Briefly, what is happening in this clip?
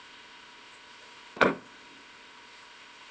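Scissors snipping bunches of polyyarn fibres into short pieces: a few sharp snips.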